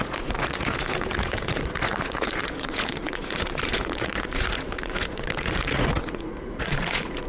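Plastic packaging crinkling and rustling in an irregular run of small crackles as a piece of air-dry clay is taken out, thinning out near the end.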